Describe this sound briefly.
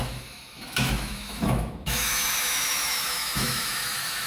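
YYD 400-300 pneumatic pad printing machine cycling. There are two long stretches of steady hiss, each carrying a faint falling whine, and in between the moving parts give several short clunks and knocks.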